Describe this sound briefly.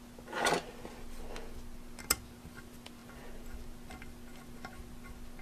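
Small metallic clicks and ticks as a steel cap screw is fitted and turned into a threaded hole in a super spacer's cover plate.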